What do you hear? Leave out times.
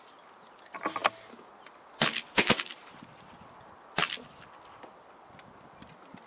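Air rifles firing on a shooting line: a dozen or more sharp, short shots at irregular intervals, some in quick pairs.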